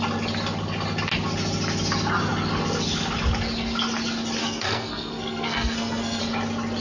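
A steady low hum in a kitchen, with light clatter as things are handled. One sharp knock about four and a half seconds in is the loudest sound.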